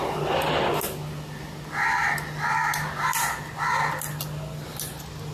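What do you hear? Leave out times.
Scattered small clicks and taps of a Nokia Lumia 520's parts being handled and pressed into place as its motherboard is fitted back in, a few soft rustles among them, over a steady low hum.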